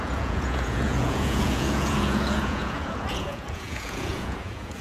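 Street traffic with a motor vehicle's engine running close by. The engine is loud for about the first three seconds, then fades into general road noise.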